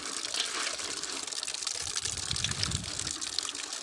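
Water gushing from a pipe into a metal basin of freshly dug groundnuts in their shells, the pods sloshing and clicking against each other as a hand stirs them to wash off the soil.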